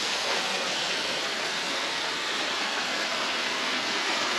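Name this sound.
waterfall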